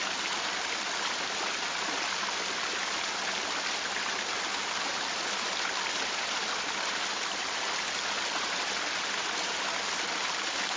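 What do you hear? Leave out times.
Mountain stream rushing over rocks and through small cascades, a steady rush of water.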